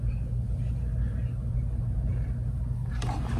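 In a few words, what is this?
racket handling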